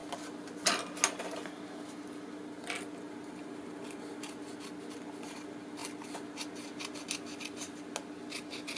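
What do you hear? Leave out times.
Paper being handled and pressed down on a table: soft rustles and light taps.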